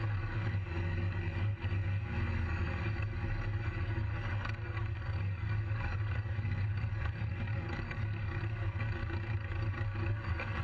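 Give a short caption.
BMW GS adventure motorcycle's engine running under varying throttle on a dirt track, picked up close by a camera mounted on the bike, with a steady low drone that rises and falls and a couple of brief knocks from the rough ground.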